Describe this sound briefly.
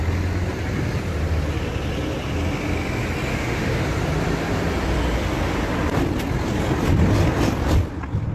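Road traffic at a railway level crossing: cars pulling away and driving over the tracks as the barriers lift.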